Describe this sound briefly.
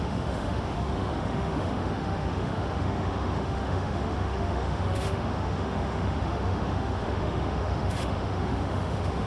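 Steady low rumble of outdoor harbourside noise, with a faint steady hum underneath and a few brief faint clicks scattered through.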